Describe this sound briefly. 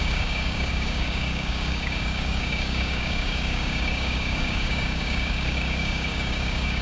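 1967 BSA B40 WD's single-cylinder four-stroke engine running steadily, with no marked revving, and a thin steady high whine alongside.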